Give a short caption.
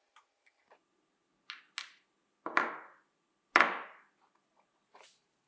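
Close-up handling of small metal impact-driver parts and hand tools.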